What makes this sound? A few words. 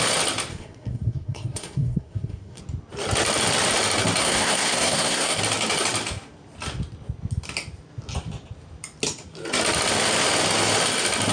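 sewing machine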